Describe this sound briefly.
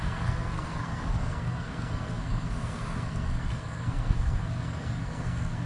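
Low, steady rumble of an idling engine.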